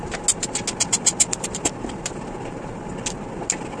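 Knife chopping a slab of dark compound chocolate into small pieces: a quick run of short clicks and snaps in the first two seconds, then a few scattered ones, the loudest near the end.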